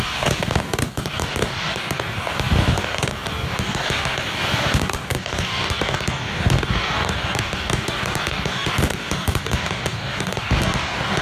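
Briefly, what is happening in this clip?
Aerial fireworks display.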